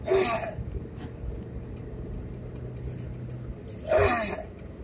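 Two short, loud vocal bursts from a person inside a moving car, one near the start and one about four seconds in, over the steady low hum of road noise in the cabin.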